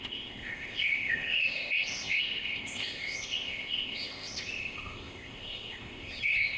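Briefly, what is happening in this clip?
Small birds chirping and twittering in quick clusters of short notes, coming and going in loud spells.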